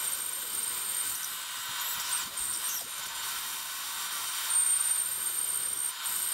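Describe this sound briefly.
Bandsaw running and cutting through a block of dense Vera wood.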